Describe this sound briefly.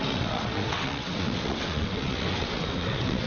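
Busy grappling-gym din: indistinct voices over a steady rumbling room noise, with a few sharp knocks from bodies and hands on the mats.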